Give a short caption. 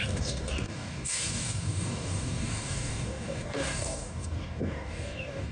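Hens clucking faintly.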